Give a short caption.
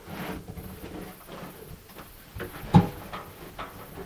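Scattered knocks and creaks.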